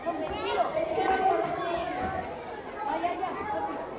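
Many overlapping voices chattering, children's among them, with no clear words.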